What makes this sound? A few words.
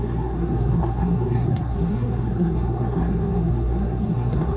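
sipping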